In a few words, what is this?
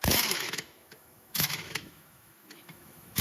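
impact wrench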